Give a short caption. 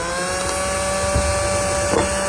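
Cordless drill driving a screw into a ceiling-lamp mounting plate.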